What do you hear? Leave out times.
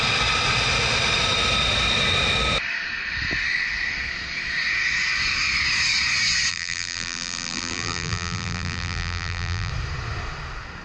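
An F-35A's single F135 turbofan whines steadily on the ground. After a cut, the jet rolls past with a clear drop in pitch and fades away down the road.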